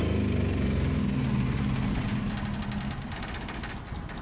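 Single-cylinder air-cooled 833 cc diesel engine of a Hayabusa HY12800SE generator running unloaded, then switched off: about half a second in its pitch starts falling and it fades as the engine winds down, with a rapid clatter of its last slow strokes near the end.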